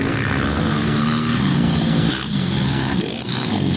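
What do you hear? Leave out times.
230cc dirt bikes racing past, their engines revving with pitch rising and falling several times as they accelerate and ease off.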